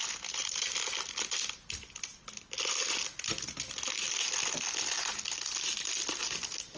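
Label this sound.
plastic wrapper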